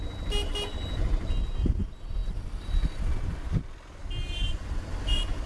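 Riding in a three-wheeled auto-rickshaw: a steady rumble of the moving vehicle and road, with short horn toots about half a second in and twice near the end.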